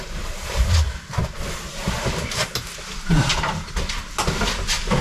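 Handling noise of things being moved about in a small storage room: rustling with many light clicks and knocks, and a few low thumps in the first second.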